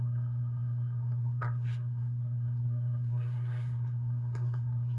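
A steady low hum, with two light knocks about one and a half seconds in as a bowl of food is set down and a kitchen knife picked up.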